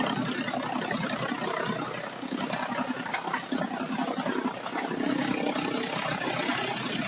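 A small engine-driven chopping machine runs while bundles of leafy stalks are fed into it. A steady engine hum, its pitch bands coming and going every second or so, sits under a dense, loud noise of cutting.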